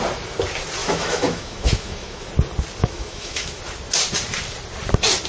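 Scattered knocks and soft thumps, about half a dozen at uneven intervals, from someone moving about and handling things in a small room. The sharpest knock comes about four seconds in.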